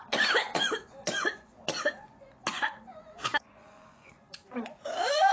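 A young woman making loud wordless vocal sounds: a cough-like burst at the start, then a run of short, separate exclamations, ending in a long, loud yell near the end.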